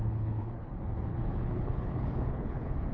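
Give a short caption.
Triumph Speed Triple 1200 RS's three-cylinder engine running at a steady cruise under rushing wind and road noise, heard from the rider's helmet.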